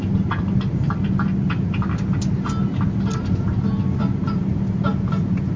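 Steady drone of airliner cabin noise in flight, with faint acoustic guitar strumming coming over the cabin PA as a string of short, sharp strokes on top.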